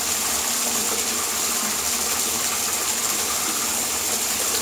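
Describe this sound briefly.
Bathtub tap running steadily, water gushing from the spout into the tub.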